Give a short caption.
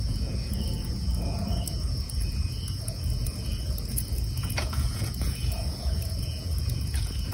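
Night insects, crickets, keeping up a steady high drone with evenly repeating chirp pulses. Occasional faint crackles come from the wood fire.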